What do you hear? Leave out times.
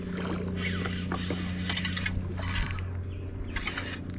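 Water splashing in repeated short bursts as a hooked bass is fought to the side of the boat and swung aboard, over the steady low hum of an electric trolling motor.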